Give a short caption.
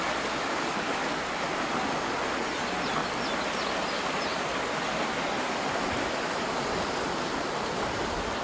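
Small river rushing over shallow rapids formed by dolomite steps, running high with spring flood water: a steady, loud rush of white water.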